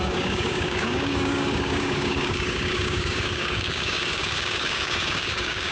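Cockpit noise of a T-6 Texan in flight: its radial engine and propeller running with a steady drone, under a loud rush of air over the canopy.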